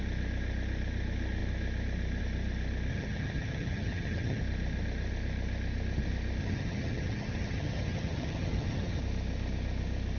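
Steady low hum of an idling engine under an even hiss.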